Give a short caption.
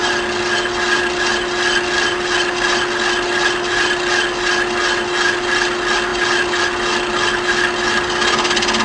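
Small lathe running with a steady hum.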